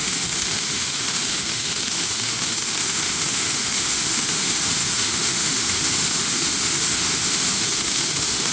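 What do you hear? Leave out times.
Unicorn Fireworks 'Melting Point' ground fountains burning together in a row, giving a steady, loud rushing hiss of spraying sparks.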